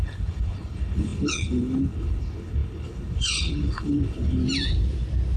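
Short, high-pitched animal calls that slide down in pitch, three times, over a low rumbling background.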